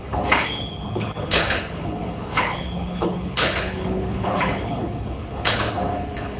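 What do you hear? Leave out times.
Home multi-gym machine clanking in rhythm with cable curl repetitions.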